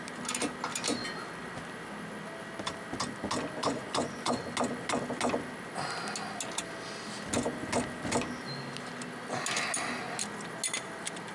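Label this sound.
wrench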